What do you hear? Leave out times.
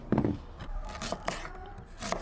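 A kitchen knife slicing a carrot into rounds against a wooden cutting board.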